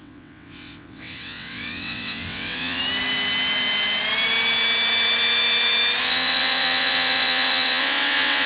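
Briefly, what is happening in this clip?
Ridgid 18-volt cordless drill boring a 3/16-inch bit into the rusty steel collar of a gate hinge. The motor whines in long runs that stop and restart several times, rising in pitch each time it spins back up.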